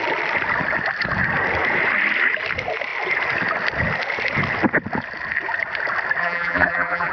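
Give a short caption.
Sea water sloshing and splashing against a snorkeler's action camera at the surface.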